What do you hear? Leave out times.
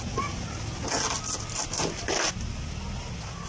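Knife cutting and scraping a fresh banana leaf stalk while the leaf blades are stripped off: irregular short scratching and tearing strokes.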